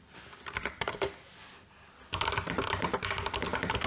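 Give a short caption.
Typing on an LTC NB681 Nimbleback mechanical keyboard fitted with Honey and Milk keycaps.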